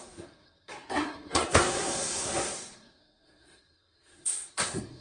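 Rustling and knocking of dryer parts being handled: a noisy spell about one to three seconds in, then a couple of shorter knocks near the end.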